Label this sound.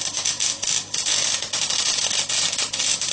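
MIG welder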